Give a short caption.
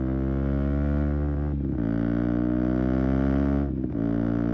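2017 KTM Duke 125's single-cylinder four-stroke engine through an Akrapovic exhaust with a decat link pipe, accelerating hard up through the gears.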